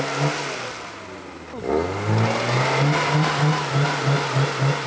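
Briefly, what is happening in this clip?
Lada Niva's engine revving hard as the car churns through deep mud. The revs climb sharply and hold high, fall away for a moment.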